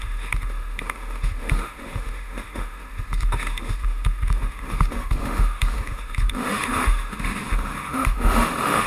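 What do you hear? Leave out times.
KTM enduro motorcycle engine being ridden hard, its pitch rising and falling with the throttle as the bike works through mud and rough ground, with a rough low rumble underneath.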